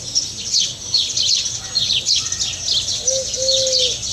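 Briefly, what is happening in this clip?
Small birds chirping densely and continuously.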